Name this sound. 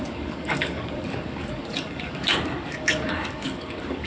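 hand mixing food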